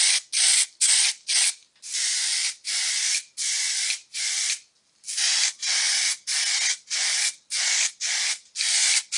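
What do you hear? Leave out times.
Rust-protective primer being sprayed onto metal lathe parts.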